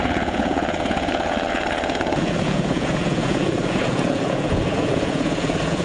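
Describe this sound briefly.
UH-60 Black Hawk's rotor and twin turboshaft engines running steadily while it hovers and climbs away with a vehicle on its sling hook.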